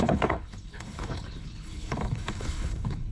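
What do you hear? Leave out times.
Water sloshing and lapping along the hull of a moving fishing kayak.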